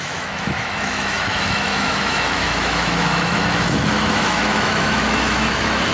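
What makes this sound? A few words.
engine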